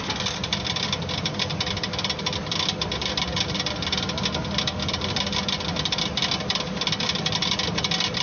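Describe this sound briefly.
Stainless-steel centrifugal oil spinner running steadily, its perforated basket whirling freshly fried patongko dough sticks to fling off the frying oil: a constant motor hum and whir with a dense rattle over it.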